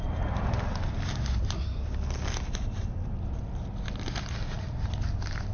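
Black polythene nursery bag crinkling and crackling in irregular bursts as it is pulled and peeled off a plant's root ball by hand, over a steady low hum.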